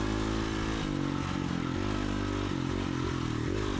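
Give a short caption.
Dirt bike engine running under load on a dirt trail, its pitch rising and falling again and again as the throttle is worked.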